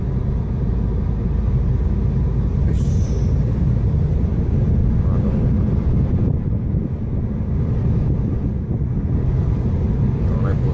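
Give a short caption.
A car driving along an unpaved dirt road, heard from inside the cabin.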